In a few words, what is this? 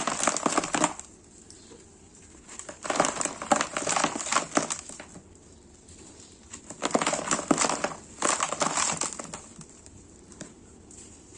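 sand crumbling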